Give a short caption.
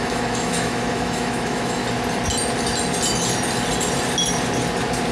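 Backyard ambience in a passing storm: a steady low hum under a light hiss.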